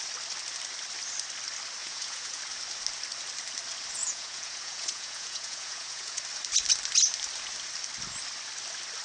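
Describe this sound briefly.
American robins bathing in a shallow stream: brief bursts of splashing and wing-fluttering.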